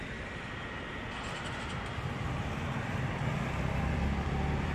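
Road traffic with a heavy vehicle approaching: a low engine drone builds from about two seconds in and grows steadily louder.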